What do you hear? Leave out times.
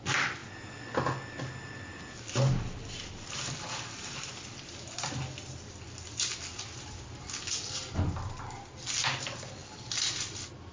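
Food-prep sounds in a kitchen: scattered clinks and knocks of hands working meat in a stainless-steel bowl, a knife cutting onion on a wooden chopping board, and garlic being peeled.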